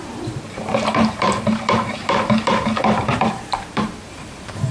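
Irregular light clicks and clinks of glass canning jars and a measuring jug being handled while syrup is poured into the jars, about two to three a second, ending with a louder knock.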